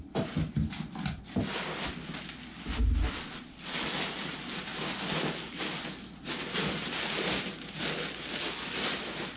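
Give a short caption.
A cardboard box being opened by hand: irregular scrapes, knocks and tearing of cardboard and packing tape, with a few dull thumps.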